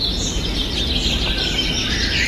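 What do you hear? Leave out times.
Many songbirds chirping and singing, with short overlapping calls and trills throughout, over a faint low rumble.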